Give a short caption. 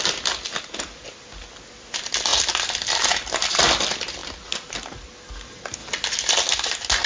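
Foil wrappers of 2020 Topps Finest baseball card packs crinkling and tearing.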